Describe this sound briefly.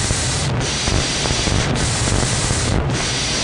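Steady scratchy hiss and rustle of an old camcorder tape recording.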